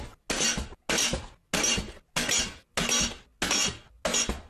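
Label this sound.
impacts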